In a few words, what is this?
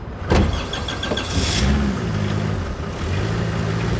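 van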